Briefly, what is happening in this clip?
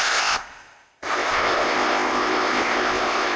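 Rushing water of a muddy, high-running creek tumbling over rocks in small rapids.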